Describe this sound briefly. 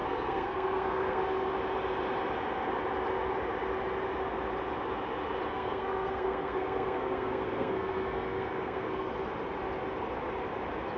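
Twin turbofan engines of an Airbus A330 running at taxi power as the airliner taxis and turns onto the runway: a steady hum with a held mid-pitched tone.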